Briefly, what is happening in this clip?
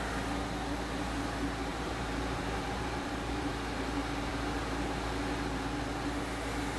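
AB 1070 vacuum blast machine running with a steady hum and whine.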